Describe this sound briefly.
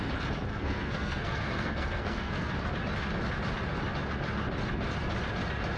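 Gooseneck trailer being towed on a paved road: steady tire, road and wind noise.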